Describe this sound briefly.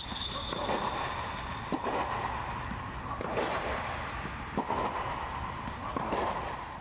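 Tennis shots on an indoor hard court: ball hits and bounces as repeated sharp knocks, with brief high squeaks from tennis shoes on the court surface.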